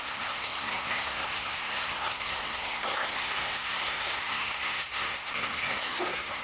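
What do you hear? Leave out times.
Chicken pieces in a thick spiced bhuna gravy sizzling steadily in a frying pan, with a spatula stirring and scraping through them now and then. The sizzle comes from a little water just added to the frying masala.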